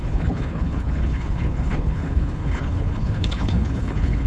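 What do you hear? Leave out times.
Steady low rumble and hiss of wind and water at an open seashore, with faint voices in the distance.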